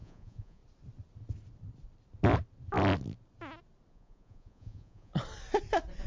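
A man farting: a short sharp blast about two seconds in, then a longer rattling one with a brief squeak just after. A louder noisy burst follows near the end.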